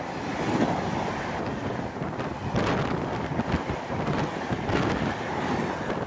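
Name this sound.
train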